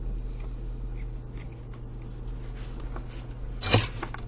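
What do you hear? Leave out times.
Side cutters snipping component leads on a circuit board: several sharp, separate clicks spread through, over a steady low hum.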